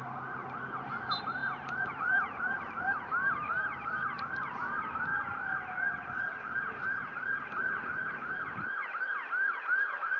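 Emergency vehicle siren in a fast yelp, about three rising-and-falling sweeps a second, with a slower wailing siren tone gliding beneath it for the first several seconds. A low rumble underneath stops suddenly about nine seconds in.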